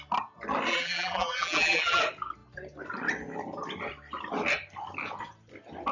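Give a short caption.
Pigs in metal crates grunting and squealing loudly.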